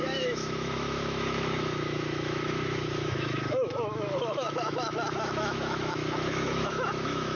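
Quad bike (ATV) engine running steadily under way, with a short knock about three and a half seconds in, followed by voices calling out over the engine.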